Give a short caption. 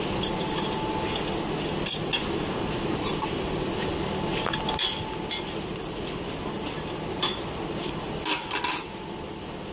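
Light metallic clinks and taps as a sheet-metal compressor cowl is fitted back on and handled with an Allen key: about ten short, sharp clicks at irregular intervals over a faint steady room hum.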